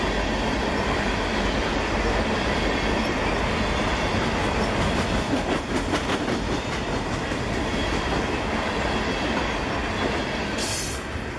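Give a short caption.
A long string of Difco side-dump ballast cars rolling past close by: a steady rumble with the clickety-clack of wheels over rail joints.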